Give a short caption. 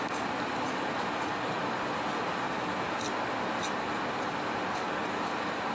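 Steady roadside vehicle noise, engines idling and traffic, with a faint hum and a scattering of small sharp clicks.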